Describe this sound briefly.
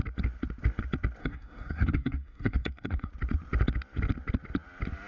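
Off-road motorcycle engine running and revving up and down while riding over a rocky trail, with constant rattling and knocks from the rough ground and wind rumble on the microphone.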